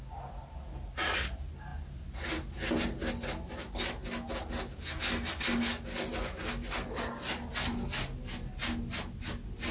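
Bristle brush working a liquid finish into a carved wooden relief: a quick run of short, scratchy dabbing strokes, about three or four a second, starting about half a second in. A steady low hum runs underneath.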